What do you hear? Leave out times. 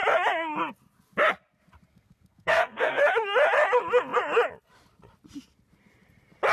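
Siberian husky yapping.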